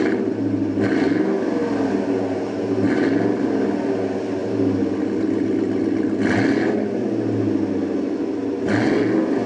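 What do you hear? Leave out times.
Ford Raptor pickup with a Corsa Xtreme exhaust idling steadily through its twin tips, with a few short throttle blips that briefly lift and drop the pitch.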